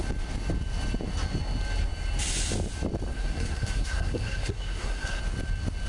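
Canadian National freight train rolling past close by, its loaded centerbeam flatcars making a steady low rumble with irregular clacks of wheels on the rails and a faint steady high ring. A short hiss comes about two seconds in.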